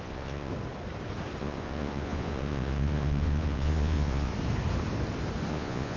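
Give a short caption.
Wind buffeting the microphone over the rush of surf and wake water as a VanDutch 40 motor yacht runs past at speed.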